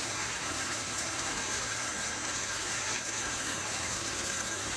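Cub Lo Boy 154 garden tractor engine idling steadily at low throttle, running smoothly.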